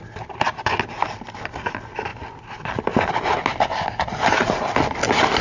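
A cardboard product box being handled and slid open on a hard table: scattered light scrapes, taps and rustles that grow busier near the end.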